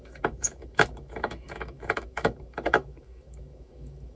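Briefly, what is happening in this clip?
Irregular small clicks and taps of a precision screwdriver working on tiny screws as the last screw comes out of a laptop's plastic bottom panel.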